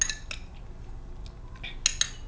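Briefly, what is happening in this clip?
Metal spoon scraping and clinking against a glass bowl of ice cream, several sharp clinks with a brief ring.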